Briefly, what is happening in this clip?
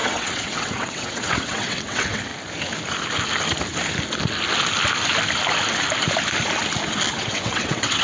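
Mountain bike tyres rolling through wet mud and shallow puddles, a steady wet splashing hiss with many small scattered clicks and knocks.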